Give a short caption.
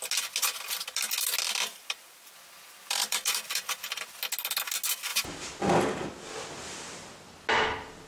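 A spoon stirring and scraping a powder mix of ammonium chloride and mineral powder in a plastic tub.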